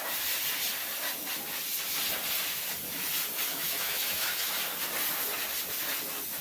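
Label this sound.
blow dryer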